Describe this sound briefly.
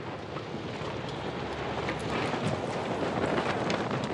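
Wind buffeting a microphone mounted on the outside of a Mercedes-Benz GLC SUV as it drives fast over a dirt track, with the tyres rumbling on loose dirt and gravel and many small sharp ticks.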